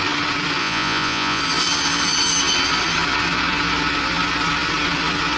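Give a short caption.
Meat band saw running steadily with a constant motor hum, while a blade slices pork hind leg.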